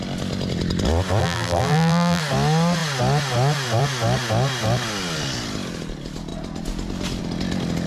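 STIHL chainsaw cutting through a jackfruit tree branch. About half a second in, the engine pitch starts rising and falling over and over for some four seconds, then it runs steadier near the end.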